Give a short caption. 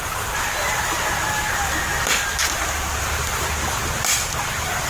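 Bolo machete chopping sticks of wood.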